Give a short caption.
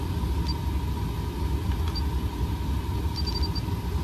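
Volkswagen up!'s three-cylinder engine idling, a steady low rumble heard inside the cabin. Faint short beeps from the car stereo's buttons come as they are pressed.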